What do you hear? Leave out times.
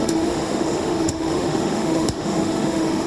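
Laser tattoo-removal handpiece firing rapid pulses onto the skin, a dense, steady crackle of snaps over the laser unit's constant hum.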